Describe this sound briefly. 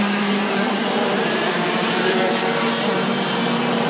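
Several racing go-kart engines running at high revs as a pack of karts goes by. Their overlapping notes keep rising and falling.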